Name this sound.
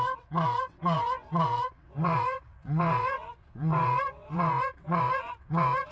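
goose call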